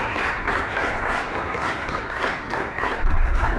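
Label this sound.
applause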